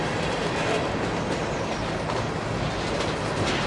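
Covered hopper cars of a freight train rolling past close by: a steady rumble of steel wheels on the rails, with a few light clicks near the end.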